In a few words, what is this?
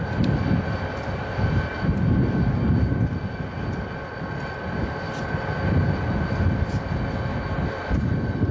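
diesel locomotive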